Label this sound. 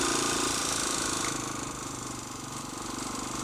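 motorcycle engine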